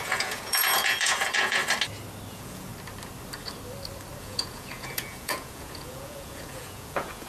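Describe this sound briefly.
Steel roller chain rattling and clinking as it is handled and fed over the drive sprockets of a Suffolk Super Punch lawnmower. The clicks come in two long runs of quick metallic clatter.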